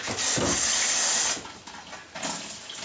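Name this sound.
water tap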